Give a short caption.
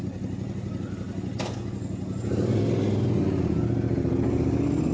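Tabby cat purring close to the microphone.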